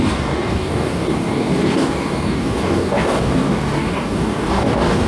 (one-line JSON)
{"title": "Wels Messe, Wels, Österreich - Almtalbahn", "date": "2021-08-03 13:28:00", "description": "Train ride Almtalbahn from station traun to station wels messe", "latitude": "48.15", "longitude": "14.02", "altitude": "314", "timezone": "Europe/Vienna"}